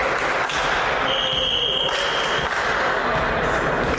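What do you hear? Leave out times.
Volleyball rally in an echoing sports hall: several sharp hits of the ball.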